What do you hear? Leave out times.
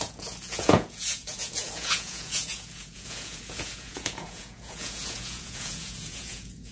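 Cardboard kit box and plastic packaging being opened and unpacked by hand: irregular rustling and plastic crinkling, with scattered sharp taps and knocks.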